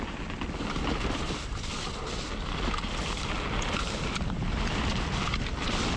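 Mountain bike rolling fast down a loose dirt and gravel trail: a steady rush of wind on the microphone and tyre rumble, with frequent small clicks and rattles from the bike over bumps.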